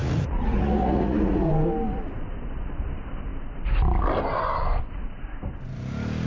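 Polaris Sportsman 450 ATV's single-cylinder engine revving hard through mud, its pitch rising and falling. A loud, rough burst of noise about four seconds in as the quad rides up into a tree, then the engine runs on.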